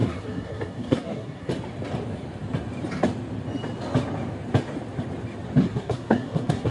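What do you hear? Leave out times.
Express passenger train running along the track, heard from an open coach doorway: a steady rumble of the wheels with a rapid, irregular clatter of sharp clicks as they run over the rails.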